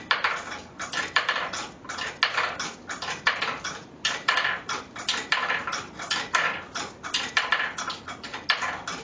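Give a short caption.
Glass marbles clicking and clattering as wooden marble escapements release them one by one down wooden rails into a collection tray, with the escapement levers knocking.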